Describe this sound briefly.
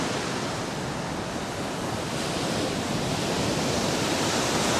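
Sea waves washing up onto a sandy beach.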